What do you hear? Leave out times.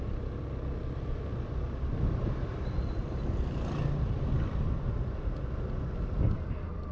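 Suzuki Burgman Street 125EX scooter's single-cylinder four-stroke engine running as it picks up speed at low road speed, under a steady rumble of riding noise.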